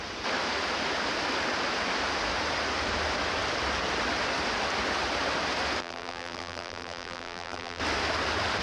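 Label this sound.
creek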